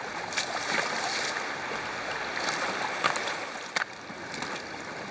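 River current rushing steadily, with a few sharp clicks and splashes scattered through it as a hooked fish thrashes at the surface.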